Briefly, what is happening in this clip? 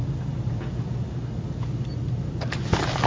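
Steady low hum.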